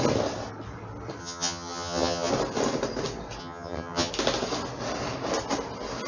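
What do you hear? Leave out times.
A small knife blade slitting the packing tape along the seam of a cardboard box: scraping, slicing strokes broken by irregular clicks and taps of the blade on the cardboard.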